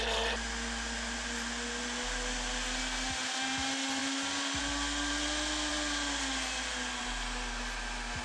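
High-performance commercial blender running steadily, blending mango, beetroot and milk into a milkshake. Its motor pitch rises a little about two-thirds of the way in and then settles back.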